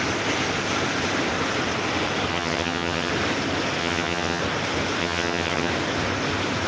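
Small plastic-bladed desk fan running, a steady rush of moving air. A brief click comes near the end.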